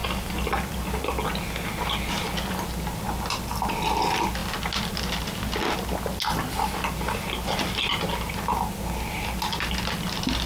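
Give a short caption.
A person chewing a chicken slider, with irregular soft clicks and smacks of the mouth. A steady low hum runs underneath.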